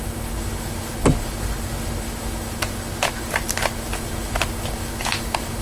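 Rubik's Cube being turned by hand: its plastic layers click irregularly as they are twisted, with one louder knock about a second in and a run of quick clicks in the second half. A low steady hum runs underneath.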